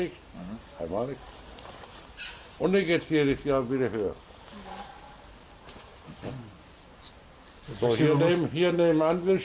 ein mieter berichtet über die folgen der sanierung der häuser sanitasstrasse / mannesallee durch die saga gwg
Hamburg, Germany